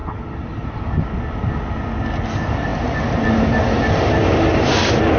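Class 66 diesel-electric locomotive, its two-stroke V12 engine running steadily, hauling a freight train of tank wagons and growing steadily louder as it approaches, with wheels rumbling on the rails. A short hiss about four and a half seconds in.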